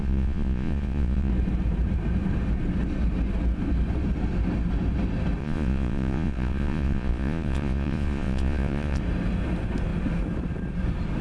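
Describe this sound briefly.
Freight train cars rolling past, double-stack container well cars and an open hopper: a steady rumble of steel wheels on the rails, with a few faint clicks late on.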